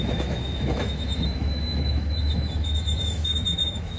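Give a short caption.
MBTA commuter train passing, led by a MotivePower HSP46 diesel locomotive.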